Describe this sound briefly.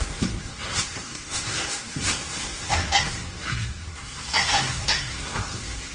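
Dry oat straw rustling and crunching as small square bales are broken open, their twine pulled off and the flakes pulled apart and tossed onto the pen floor, in irregular handfuls.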